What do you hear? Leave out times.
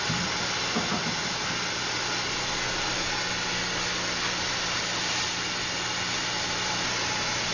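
Tteokbokki cooking on a hot iron griddle: a steady hiss of simmering sauce, with a steady low hum underneath and a few faint knocks.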